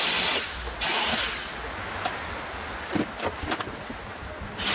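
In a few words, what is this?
drill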